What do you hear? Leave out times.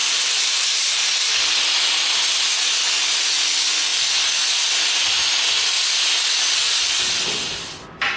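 Angle grinder sanding along a wooden spear shaft.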